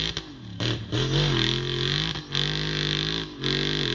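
Rock bouncer buggy's engine revving at high rpm under full throttle as it climbs a steep, muddy hill, the revs dipping briefly about four times before picking straight back up.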